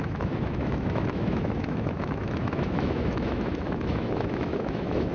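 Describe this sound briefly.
Wind buffeting the microphone steadily.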